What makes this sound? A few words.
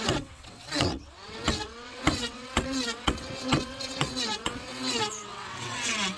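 knocking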